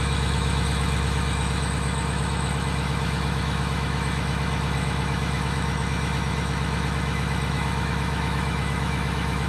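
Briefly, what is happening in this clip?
Ford 6.0 Powerstroke V8 turbo-diesel idling steadily at the tailpipe during its cold-start warm-up, after sitting unplugged for days in freezing weather.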